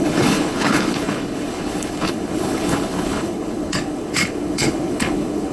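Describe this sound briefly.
Scattered hard knocks and taps.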